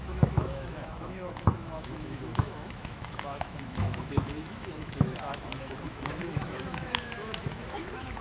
People playing basketball and chatting, fountain in the background.
Zoom H2n, 2CH, held in hand.